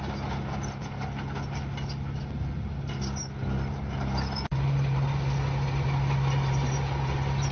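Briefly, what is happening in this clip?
Heavy diesel engines of earthmoving machines, bulldozer or dump truck, running steadily under work.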